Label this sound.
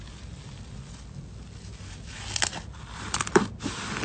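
slime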